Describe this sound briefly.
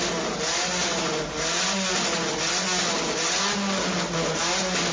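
Opel Kadett's engine revved up and down over and over at a standstill, with rapid sharp pops and cracks from deliberately provoked backfires in the exhaust. Extremely loud.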